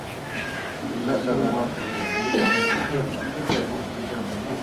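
Two short, high-pitched wailing calls, one about two seconds in and one falling in pitch near the end, over the low shuffling and murmur of a congregation standing into prayer rows.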